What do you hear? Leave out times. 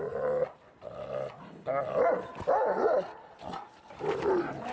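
Kangal shepherd dog barking and growling in short, loud bursts with brief pauses between them.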